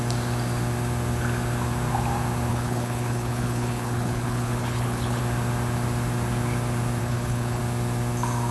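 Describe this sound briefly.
Steady electrical mains hum, with a few faint small knocks and rustles scattered through it.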